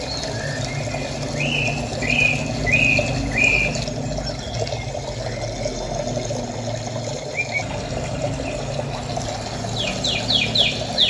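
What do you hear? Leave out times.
Birds chirping in short quick runs of notes, several times over, over a steady background of running water.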